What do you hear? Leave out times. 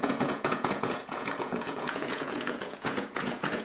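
Sauced chicken wings being shaken and tossed in a plastic tub, a steady rapid clatter of taps and knocks against the plastic.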